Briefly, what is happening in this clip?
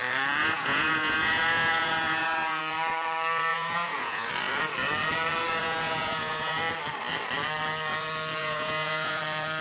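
Large two-stroke Stihl 070 chainsaw running hard.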